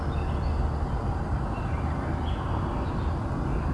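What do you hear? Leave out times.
Outdoor river-edge ambience: a steady low rumble with scattered short bird chirps and calls.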